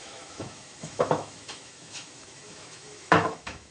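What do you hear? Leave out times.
Kitchen clatter: a string of separate knocks and clinks as tableware and a plastic jar are handled and set down on a granite countertop.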